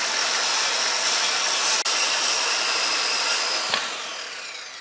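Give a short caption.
Power saw running steadily with a high whine over harsh noise.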